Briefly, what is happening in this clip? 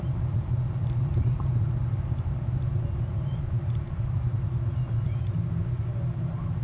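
Steady low rumble, with a few faint, brief chirps above it now and then.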